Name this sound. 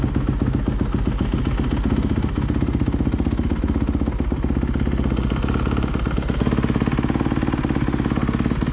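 engine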